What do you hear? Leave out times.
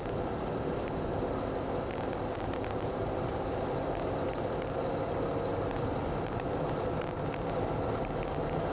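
Car driving on a snow-packed road, heard from inside the cabin: steady engine and road noise with a fine crackling of the tyres on the snow, under a steady high-pitched whine.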